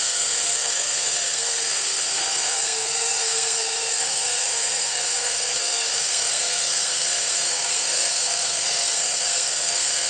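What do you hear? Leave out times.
1960s TN Nomura Moon Traveler Apollo-Z battery-operated tin toy running: its motor and built-in engine-sound mechanism give a steady high-pitched whir.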